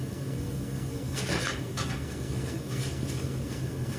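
Steady low hum of commercial kitchen equipment, with a few brief sharp clicks and rustles: the loudest about one and a half seconds in, another about half a second later, and fainter ones near three seconds.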